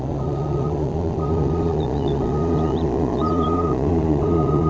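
Volvo single-drum road roller running steadily, its backup alarm beeping about once a second, each beep about half a second long.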